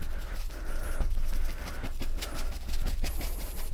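Paintbrush dabbing acrylic paint onto a canvas: a quick, irregular run of soft taps as a cloud highlight is stippled on.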